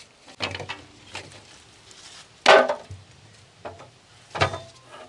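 Knocks and clatter as a metal portable charcoal grill with pieces of kindling wood in its tray is handled and set down: a few separate sharp impacts, the loudest near the middle.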